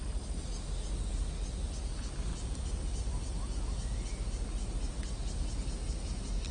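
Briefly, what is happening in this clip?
Steady, even high-pitched chirring of insects in the trees, over a low steady rumble.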